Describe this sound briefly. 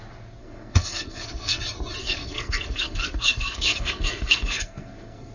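A Nitro-V steel gyuto blade is stroked back and forth on a Shapton Kuromaku 5000-grit whetstone, a rasping scrape with each stroke as the edge is polished at the fine-grit stage. A short run of strokes gives way to a pause.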